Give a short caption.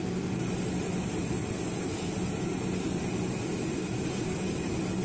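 A CNC oscillating knife cutting machine running as it cuts a coil car mat. It makes a steady mechanical hum and hiss, with a low tone that swells and eases a little now and then.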